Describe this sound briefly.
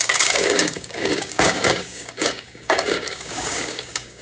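Crunchy bites into a dense, chalky white powder brick, with chewing and the brick cracking and crumbling as it is squeezed in the hands.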